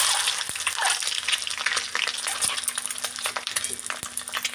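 Peeled boiled eggs sizzling and crackling as they shallow-fry in hot oil in a steel kadhai. A metal spatula stirs and turns them, scraping and clinking against the pan.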